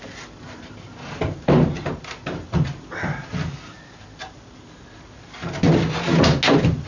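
Plywood bulkhead and stringer boards knocking and thumping as they are shifted and fitted into place in a boat hull. The knocks come in two clusters, one about one and a half seconds in and another about five and a half seconds in.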